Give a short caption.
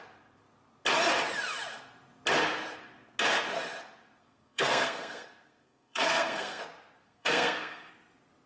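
Starter motor of a 1999 Chevy Suburban's 5.7 (350) small-block V8 bumped about twenty times with a remote starter button.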